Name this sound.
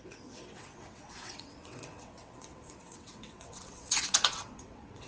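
plastic wrapper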